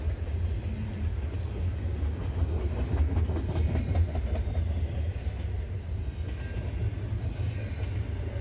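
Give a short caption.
Freight train rolling past.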